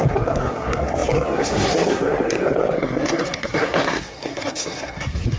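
Skateboard wheels rolling over concrete: a rumble with scattered clicks and knocks. It falls quieter about four seconds in, when the board is picked up.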